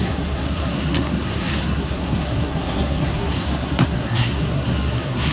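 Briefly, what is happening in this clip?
A steady low hum.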